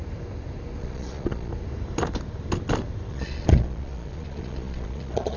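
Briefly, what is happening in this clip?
Street traffic ambience: a steady low rumble of road vehicles, swelling a little late on as a vehicle passes.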